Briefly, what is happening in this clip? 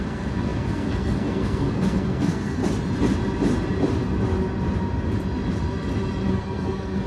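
Freight train passing close at speed: steel wheels of loaded steel-slab flatcars and gondolas rolling with a steady rumble and a regular clickety-clack over the rail joints.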